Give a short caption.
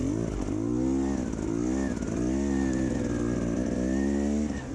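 Dirt bike engine running as the bike is ridden along a trail, revving up and down again and again.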